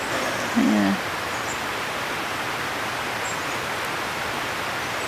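Steady, even outdoor background hiss, with one short murmured vocal sound from a person about a second in.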